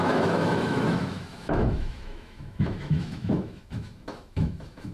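A plywood seat top sliding with a noisy scrape across the edges of plywood seat bulkheads, then set down with a sharp wooden knock just before two seconds in, followed by several lighter knocks as it is shifted into place.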